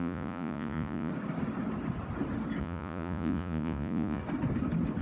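Miniature railway train running along the track: a steady rumble of the cars' wheels on the rails, with a few clicks in the second half.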